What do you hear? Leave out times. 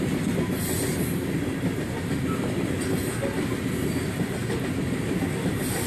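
Freight train cars rolling past at a steady pace: a continuous low rumble of steel wheels on rail.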